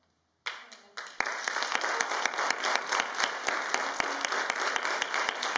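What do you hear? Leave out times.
Applause.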